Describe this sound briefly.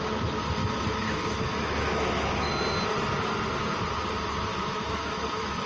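Steady whirring hum of a fan.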